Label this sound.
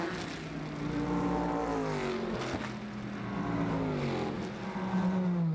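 race car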